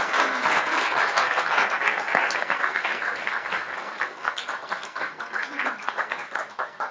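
Audience applauding: dense clapping that eases a little, then cuts off abruptly near the end.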